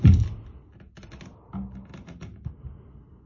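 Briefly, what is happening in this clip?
Irregular rubbing and scraping handling noise, with a few low knocks, as a video inspection scope's flexible camera cable is worked in a small hole in a ceiling.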